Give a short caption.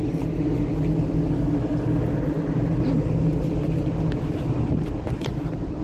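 Steady low drone of a ship's engines and machinery, with a few faint clicks.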